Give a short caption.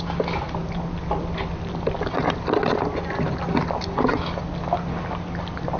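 Pomeranian puppies lapping water from a stainless steel bowl: irregular wet clicks and smacks.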